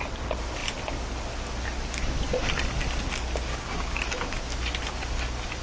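A raccoon feeding on a bird feeder tray heaped with seed: faint, irregular crunching and clicking of seeds as it chews and picks through them.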